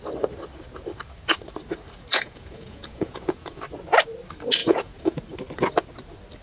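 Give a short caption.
Chewing and biting while eating grilled chicken and rice: many short, wet mouth clicks and crunches at irregular intervals.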